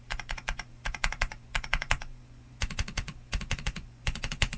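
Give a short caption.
Typing on a MelGeek Modern97 mechanical keyboard with Kailh Box Tactile switches and DS ABS MCR-profile keycaps.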